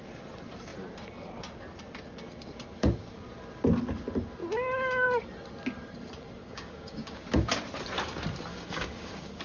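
A long-haired mixed-breed cat meows once, a short, fairly level call about halfway through. Several sharp knocks come around it; the loudest lands just before the meow.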